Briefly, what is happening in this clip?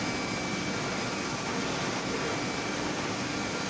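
Powered roller conveyor running: a steady mechanical whir over an even rush of noise, with a few faint unchanging tones and no knocks or rhythm.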